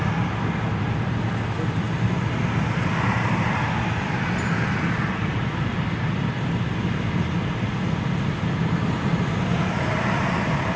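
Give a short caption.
Steady road noise heard inside a moving car on a wet highway: tyre hiss and a low engine and road hum.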